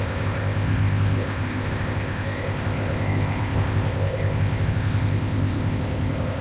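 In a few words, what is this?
excavator engine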